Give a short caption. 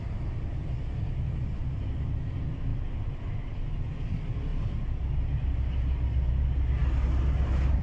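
Truck engine running with a low steady drone and road noise, heard from inside the cab while driving.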